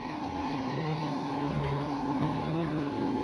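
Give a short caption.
Air-powered orbital sander running on a painted trailer panel, over the steady hum of the air compressor that feeds it.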